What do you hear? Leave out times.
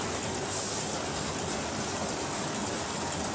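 Pillow-type flow-wrapping and cartoning packaging line running: a steady, dense mechanical clatter with rapid clicking.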